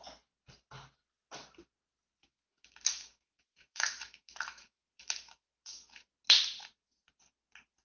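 Slime being squeezed and stretched between the hands, giving an irregular run of sharp sticky pops and clicks, louder from about two and a half seconds in.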